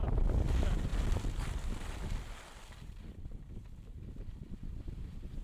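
Wind buffeting the microphone of a pole-mounted camera, with a snowboard sliding and scraping over packed snow. It is loud for the first half, then drops clearly in level about two and a half seconds in.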